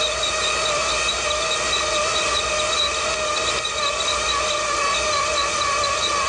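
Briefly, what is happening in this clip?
Electric roller motors of a Bright Tech Developments bus number display winding the printed blind from roller to roller: a steady, slightly wavering motor whine with several overtones.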